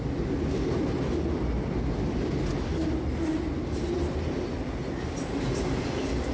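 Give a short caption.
Freight train of enclosed autorack cars rolling past at speed, with a steady rumble of steel wheels on the rails and clickety-clack over the rail joints.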